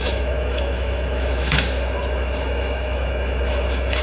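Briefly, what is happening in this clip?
Box cutter blade trimming spines and flesh from the bevelled edge of a golden barrel cactus: a few small crisp clicks and scrapes.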